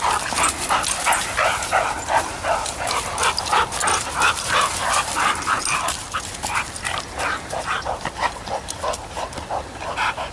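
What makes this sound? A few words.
dog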